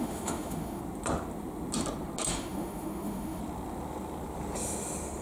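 Soft, stealthy footsteps and light knocks on a wooden floor as someone creeps through a room: a handful of short clicks and knocks, the sharpest about two seconds in, then a brief rustle near the end.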